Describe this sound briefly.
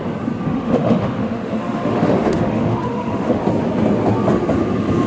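A JR West 227 series electric commuter train comes into the station. Its wheels click over the rail joints as it passes.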